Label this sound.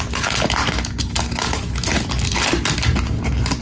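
card pack wrapper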